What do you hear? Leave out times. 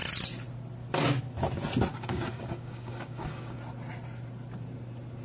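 Cardboard packaging boxes and bubble wrap being handled.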